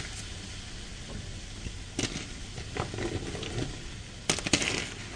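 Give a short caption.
Hands squeezing and crushing crumbly pink-dyed chalk and loose chalk powder: a soft, continuous powdery hiss, the 'foamy sizzle', broken again and again by sharp crunches as chunks break apart.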